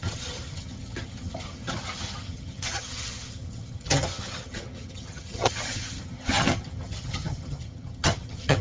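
Metal sheet pans of bun dough sliding onto the rails of a bakery rack cabinet, with scattered clanks and knocks over a steady kitchen hum. The loudest knock comes near the end, as the cabinet's glass door is swung shut.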